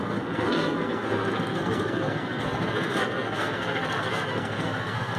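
A small engine running steadily at a constant speed, without a break or change in pitch.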